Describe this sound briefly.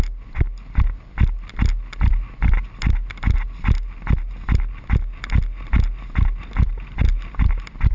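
Horse ridden at a steady gait on a sandy track.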